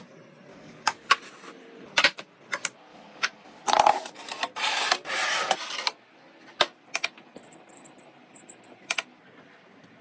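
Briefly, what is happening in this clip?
Irregular clicks, clatters and knocks of plastic and metal household appliances being handled, such as a food dehydrator's wire tray being slid in and out.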